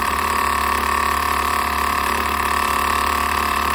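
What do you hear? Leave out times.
SEL 1550 Major model steam engine running steadily under steam, a continuous even sound with a high tone and hiss that grows slightly louder. The engine, which arrived seized, is running pretty well.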